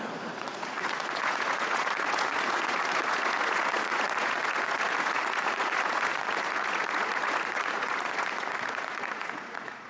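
Audience applause that builds over the first second, holds steady, then fades out near the end.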